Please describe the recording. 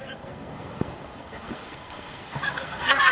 Soundscapes > Urban
Sea waves crashing on some south american shore
field-recording, people